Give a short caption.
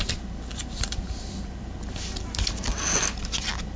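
Trading cards and pack wrappers being handled: faint scattered clicks and rustles.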